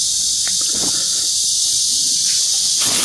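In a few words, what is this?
hiss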